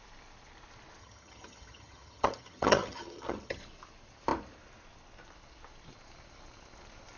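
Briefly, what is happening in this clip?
Steel spoon knocking and scraping against a nonstick cooking pot as chicken-and-potato masala is spooned over rice.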